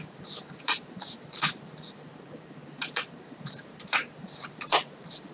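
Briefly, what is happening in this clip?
A new deck of Unbound Leaves playing cards handled one card at a time, each card flicked off the deck and laid down.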